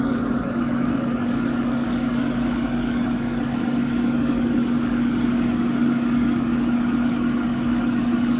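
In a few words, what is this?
electric motor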